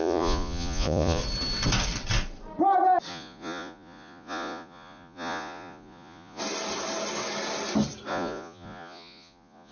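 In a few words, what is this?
voice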